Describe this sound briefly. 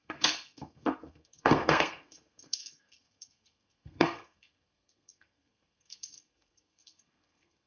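Cutting pliers snipping the small wires between laptop-battery 18650 lithium-ion cells and their protection board, with sharp clicks of the tool and cells being handled.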